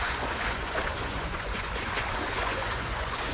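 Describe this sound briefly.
Sea waves washing and splashing against shoreline boulders, with wind rumbling on the microphone.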